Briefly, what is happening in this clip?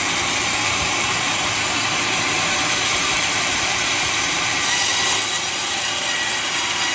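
Vertical band saw running and cutting lengthwise through a mahogany log: a steady, loud sawing noise that grows louder for stretches as the blade works through the wood.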